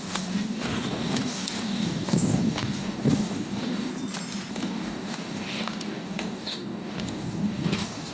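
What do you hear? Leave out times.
Footsteps of someone walking on a paved street, irregular clicks over a low steady rumble, mixed with the handling noise of a handheld phone.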